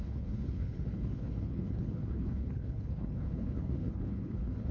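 Steady low rumble of jet-engine and airflow noise inside the cabin of a Boeing 737-800 descending on approach, heard from a window seat beside the CFM56 engine. A faint steady hum sits over the rumble.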